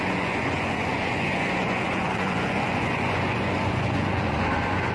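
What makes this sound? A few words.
motor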